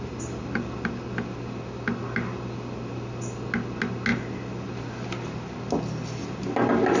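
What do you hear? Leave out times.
Scattered small clicks and taps.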